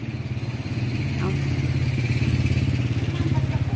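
A motor vehicle engine running steadily with a low, fast-pulsing rumble. It grows a little louder over the first second and then holds steady.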